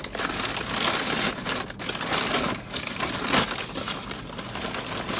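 Brown paper takeout bag rustling and crinkling as it is lifted, opened and rummaged through by hand, with many sharp crackles.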